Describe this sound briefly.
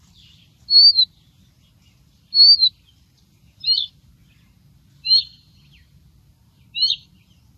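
Siberian rubythroat calls played through a bird-caller speaker as a lure.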